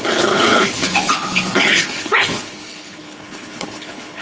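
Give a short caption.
A small dog growling and scuffling on a bedspread in rough play with a person's hands.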